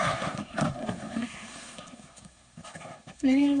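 Children's voices making playful vocal noises: a breathy, rasping sound with a knock in the first second, a short lull, then a held steady voice near the end.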